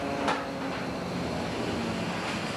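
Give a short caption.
Steady drone of a longliner's engine and deck hauling machinery, with a few sharp metallic clicks and knocks.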